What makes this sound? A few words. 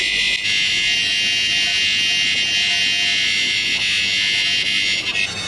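fog jet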